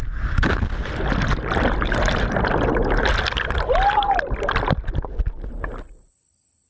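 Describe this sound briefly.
Wind buffeting the jumper's point-of-view camera during a 68-foot bridge jump.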